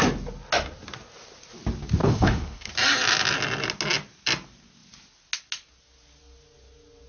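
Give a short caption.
An old door's metal slide bolt being worked and the door pulled open.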